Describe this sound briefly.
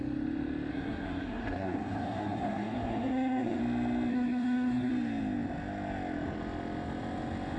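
Yamaha XT250's single-cylinder four-stroke engine running steadily under way.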